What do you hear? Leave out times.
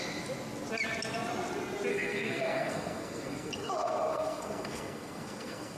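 Large sports hall between badminton rallies.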